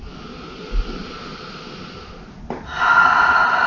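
A woman breathing audibly: a faint, long inhale, then, about three seconds in, a louder, breathy sigh out through the mouth, a big sigh breath.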